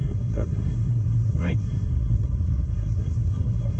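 An ATV engine idling steadily: a low, even rumble.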